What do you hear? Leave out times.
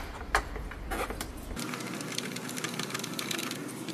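Light clicks of a hand Torx T20 bit driver working a screw on the plastic air-intake scoop.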